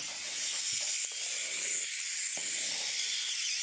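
A steady, high-pitched hiss with a few faint clicks and knocks.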